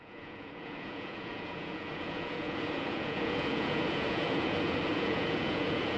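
Wind tunnel airflow: a steady rushing roar with a thin high whine that grows louder over the first three seconds or so, then holds steady as the flow over the wing passes its critical Mach number and a shock wave forms.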